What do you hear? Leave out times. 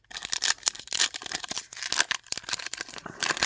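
Baseball card pack wrapper crinkling and tearing as it is ripped open by hand.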